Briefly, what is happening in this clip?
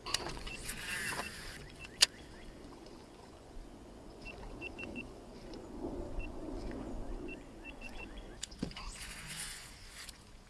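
Baitcasting reel casting and retrieving.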